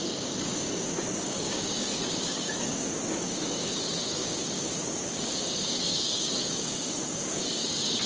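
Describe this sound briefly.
Rainforest insects calling: a steady high-pitched chorus.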